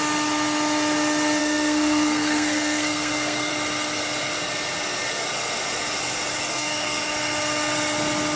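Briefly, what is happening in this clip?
The high-speed spindle motor of a 5-axis CNC router running as its bit carves a wooden workpiece: a steady whine that dips and wavers briefly a few times.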